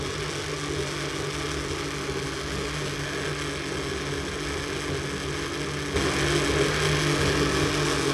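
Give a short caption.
Electric countertop blender running steadily.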